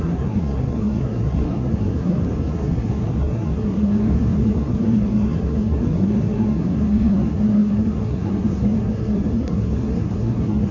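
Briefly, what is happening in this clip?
Cabin noise inside an Embraer E190-E2 on the ground: its Pratt & Whitney PW1900G geared turbofans running at low power with a steady rushing hum.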